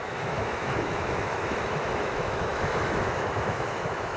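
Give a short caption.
Wind buffeting the camera's microphone in uneven low gusts over the steady wash of small waves on the shore.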